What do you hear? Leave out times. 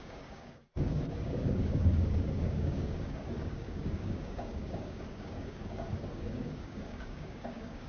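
Steady rain with a rumble of thunder.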